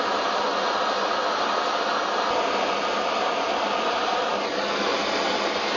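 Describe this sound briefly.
Gas brazing torch flame hissing steadily while heating a brass assembly for brazing.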